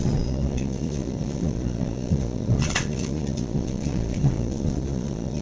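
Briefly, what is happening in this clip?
Steady rumble of an Electrostar electric train running, heard from inside the carriage, with scattered short clicks.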